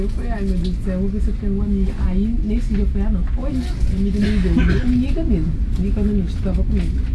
Brussels, North Station, train conversation